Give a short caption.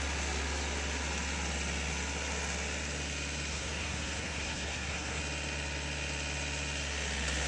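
Farm tractor's engine running steadily as it pulls an implement through a flooded, muddy rice paddy.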